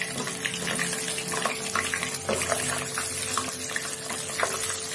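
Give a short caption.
Flour-coated chicken pieces deep-frying in hot oil in a kadai over a medium flame.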